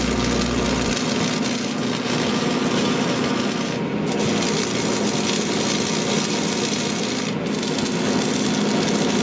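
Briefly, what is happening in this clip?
Arc welding on steel railing: a dense, steady crackle with a low electrical hum beneath, broken by a few short pauses.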